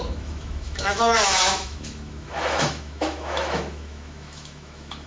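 Voices speaking indistinctly in a small room, with a clatter like a drawer or cupboard being opened or shut, over a steady low hum.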